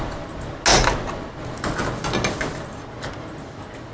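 Hands opening a trading card pack and handling the cards: scattered clicks and rustling of wrapper and card stock, with one sharp click about a second in.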